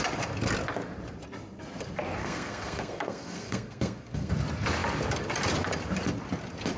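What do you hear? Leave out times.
Table football (foosball) in fast play.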